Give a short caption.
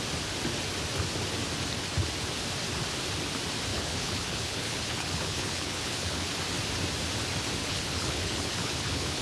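Steady hiss of falling rain, with a few faint pops scattered through it.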